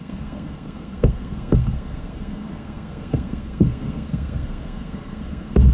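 Handling noise on the recording gear: five dull, low knocks, in two pairs and then a louder one near the end, over a steady low hum.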